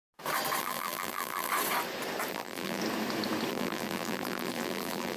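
Thick tamarind paste for puliodharai bubbling and spluttering in oil in a pan, a steady low crackle, with the oil separated out around the paste. Before it, about half a second in, a quick regular run of short squeaky clicks, about eight a second.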